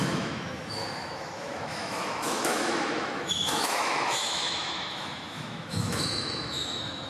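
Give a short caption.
Squash rally.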